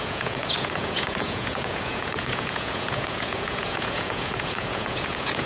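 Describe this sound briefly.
Light rain pattering in irregular sharp ticks on leaves and rock.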